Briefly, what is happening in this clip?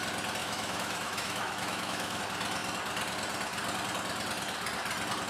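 Victory Vegas 8-Ball's 106-cubic-inch V-twin idling steadily through an aftermarket exhaust, just after being started.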